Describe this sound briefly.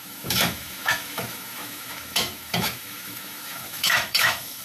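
A metal spoon scraping and clinking against a frying pan as chopped collard greens are stirred.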